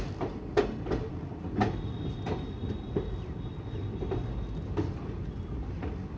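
Aranyak Express coaches pulling slowly out of a station, heard from on board: the wheels knock over rail joints and points in an uneven series of clanks over a low rumble. The clanks come quickly at first and then thin out. A faint high squeal sounds for a few seconds midway.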